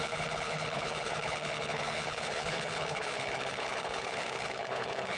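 Suzuki RG500 two-stroke square-four engines idling together with a busy, rattly note. The pitch rises briefly near the end as a throttle is blipped.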